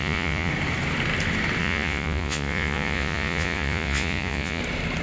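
Steady outdoor city background: a low rumble of distant road traffic under a faint, even high hiss, with a few light ticks.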